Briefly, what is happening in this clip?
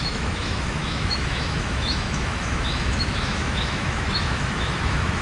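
Natural outdoor ambience.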